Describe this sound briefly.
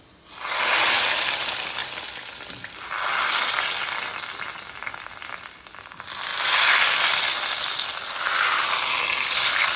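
Baghar (tempering): hot oil with fried chopped garlic poured from a small pan into a pot of sour mango-and-tamarind tok, sizzling.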